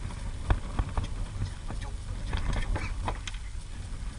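Scattered knocks and taps on a wooden boat deck as a landed giant trevally is handled and unhooked, over a constant low rumble.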